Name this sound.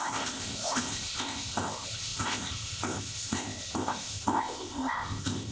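frying food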